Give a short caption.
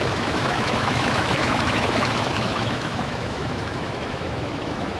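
Water of a small rocky stream running steadily and spilling over rocks.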